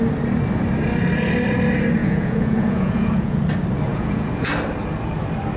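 Engines running as motorcycles ride off the ramp of a docked vehicle ferry, over the steady rumble of idling motors, with a swell of motorcycle engine noise about a half to two and a half seconds in.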